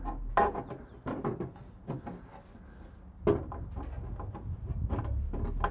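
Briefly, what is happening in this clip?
Irregular knocks and clicks of a brake bias adjuster and its metal mounting plate being worked into a car's dashboard framework, over a low steady rumble.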